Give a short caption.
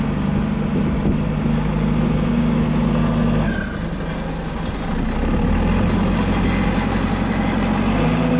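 2005 JCB 3CX backhoe loader's diesel engine running, its speed rising and falling as the machine moves and works its loader arm.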